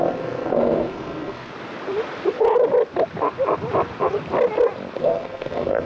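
Southern elephant seal calling: a run of short, throaty pulses, about five a second, from about two seconds in to about four and a half seconds in, over a steady hiss of background noise.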